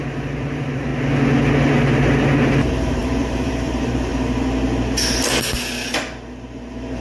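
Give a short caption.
MIG welder tack-welding a patch panel onto a car fender.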